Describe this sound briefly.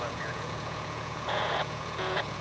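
Diesel engines of parked emergency vehicles idling with a steady low hum.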